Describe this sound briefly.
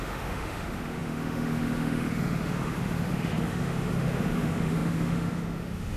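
Loaded Hino dump truck's diesel engine running as it drives along.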